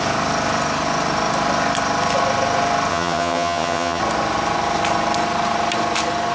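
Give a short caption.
Steady mechanical hum, several steady tones over an even noise.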